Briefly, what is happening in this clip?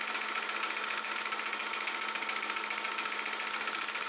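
A steady mechanical whir over even hiss, a small motor running without change in speed or load.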